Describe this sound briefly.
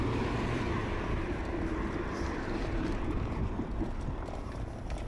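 Road traffic noise beside a multi-lane road.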